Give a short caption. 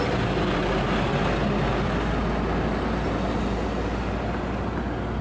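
City midibus driving off along the road.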